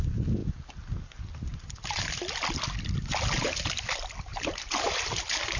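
A zander (pike-perch) thrashing in shallow water at the bank, splashing irregularly from about one and a half seconds in until near the end.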